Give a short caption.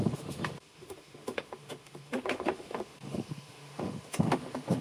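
Irregular clicks and knocks of metal bar clamps being handled, fitted and tightened onto pine boards on a wooden workbench.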